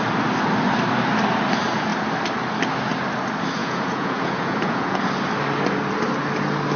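Steady traffic noise with a low, even engine-like hum, and a few faint light ticks.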